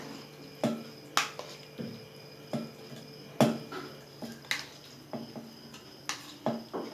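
A metal spoon clinking and scraping against a plastic bowl as raw chicken pieces are dropped into a stainless steel mixer jar: a string of irregular light clicks and soft wet taps.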